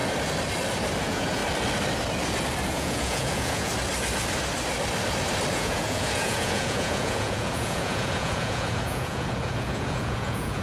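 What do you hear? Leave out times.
Freight train's boxcars rolling past close by: a steady, loud clatter of steel wheels over the rails.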